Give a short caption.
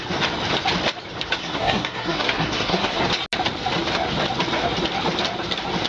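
Narrow-gauge railway train running along the track: a steady rumble and clatter of wheels on the rails and couplings.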